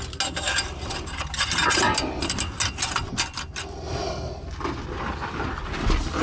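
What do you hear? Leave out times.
Irregular clicks, taps and clanks of hand tools working on metal parts, a steady stream of small knocks over a low hum.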